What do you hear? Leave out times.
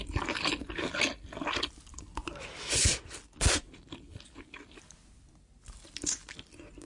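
Close-miked eating sounds: chewing and biting into soft tofu and other pieces of a spicy stew, coming in irregular bursts of sharp mouth clicks with short pauses between.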